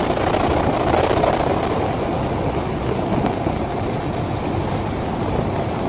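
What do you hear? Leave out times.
Steady running noise heard inside an electric commuter train car moving at speed.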